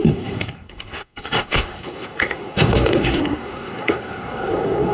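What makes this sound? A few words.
items placed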